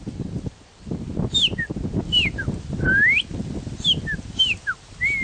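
Chopi blackbird (graúna) singing: a phrase of clear whistled notes, mostly short downward slurs with one upward-sweeping whistle in the middle, starting about a second in. A low rumbling noise runs underneath.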